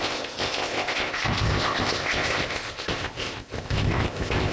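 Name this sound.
plastic bag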